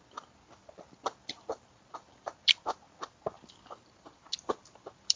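A person chewing a mouthful of hot pot food, leafy greens from the broth. The sound is a string of soft, wet mouth clicks and smacks, irregular at a few a second, with one sharper click about two and a half seconds in.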